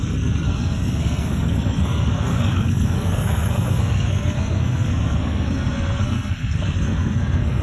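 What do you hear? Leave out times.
Freight train of covered grain hopper cars rolling past close by: a steady, loud rumble of steel wheels on the rails.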